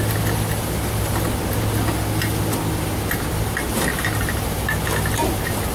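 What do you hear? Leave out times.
A hand-chain hoist's chain clicking and rattling in scattered ticks as it is pulled by hand, over the steady low hum of a propane-fired foundry furnace burner.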